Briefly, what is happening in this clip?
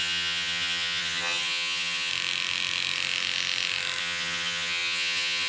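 Heiniger cordless dog clipper running steadily as it trims fur on the dog's paw.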